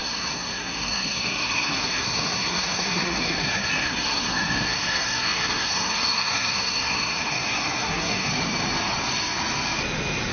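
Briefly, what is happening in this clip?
Fighter jet engines at taxi power: a high, steady whine with a slowly wavering tone beneath it, over a rushing roar. The sound shifts abruptly a few times as different jets are heard.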